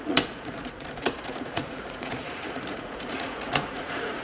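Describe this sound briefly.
Plastic Rubik's Cube pieces clicking and knocking as the last corner pieces are spread apart and snapped into place, with scattered sharp clicks.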